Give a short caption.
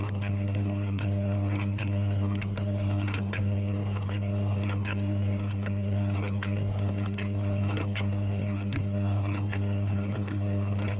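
Dishwasher running mid-wash.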